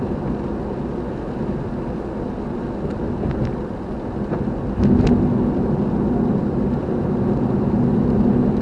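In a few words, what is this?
car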